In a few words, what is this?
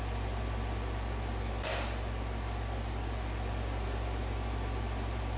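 room hum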